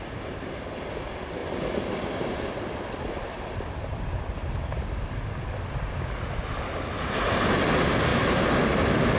花蓮市, Taiwan - Waves
Waves sound
Zoom H2n MS+XY +Spatial Audio